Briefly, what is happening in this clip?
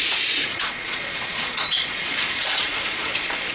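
Paper pattern pieces rustling and being handled close by, with scattered light clicks and taps.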